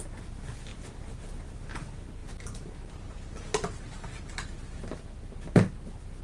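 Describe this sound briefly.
Scattered rustles and short clicks of a cardboard toy box and its packaging being handled as a small figure is taken out.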